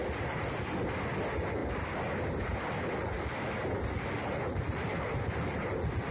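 Loud, steady roar from a large blast of fire and billowing smoke beside a military truck, with no separate bangs standing out. The noise is heavy enough to swamp the phone's microphone, like strong wind buffeting it.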